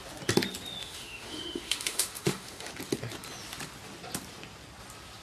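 Scattered clicks and knocks of a cardboard box and its packaging being handled and opened. A short, high bird call rises and falls about half a second in.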